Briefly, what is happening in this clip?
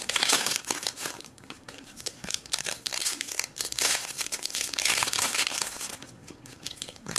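Foil wrappers of Upper Deck Goodwin Champions trading card packs being peeled open and crinkled by hand, one pack after another, in repeated bursts of crackling with short pauses between them.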